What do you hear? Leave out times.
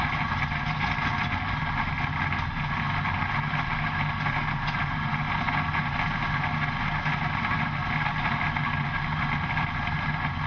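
Stock car race car's V8 engine, heard from inside the cockpit.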